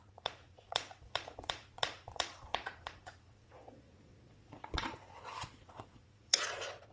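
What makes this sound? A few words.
knife chopping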